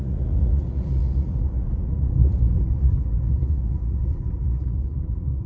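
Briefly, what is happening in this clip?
Steady low rumble of a Mercedes-Benz car's engine and tyres while driving, heard from inside the cabin.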